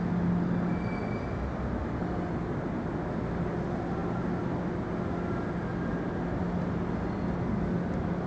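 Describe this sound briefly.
MBTA Green Line light-rail train heard from inside the car, running with a steady rumble and a low motor hum.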